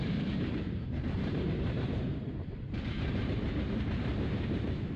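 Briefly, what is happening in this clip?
Freight train cars rolling past close by, steel wheels clattering rhythmically over the diamond crossing and rail joints in a loud, steady run.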